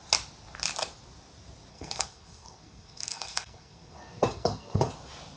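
Ripe avocado skin being peeled by hand from cut pieces: quiet scattered soft ticks and tearing, with a few light knocks about four seconds in as pieces are set down on a ceramic plate.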